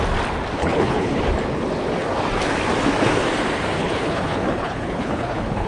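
Sea surf washing against the rocks of a jetty, with wind rushing over the microphone.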